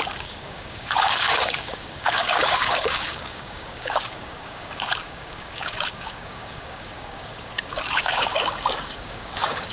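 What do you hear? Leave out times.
Shallow muddy water splashing and sloshing in irregular bursts as a person wades through it and gropes in it by hand for fish.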